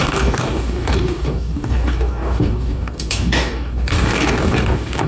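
Plastic zip-top bag of shredded cheese crinkling as it is handled and the cheese shaken out, with a few sharp ticks and a stronger rustle about four seconds in.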